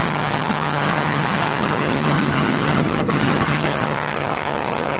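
Jet airliner's engines at takeoff power as it speeds down the runway and lifts off: a loud, steady rushing engine noise.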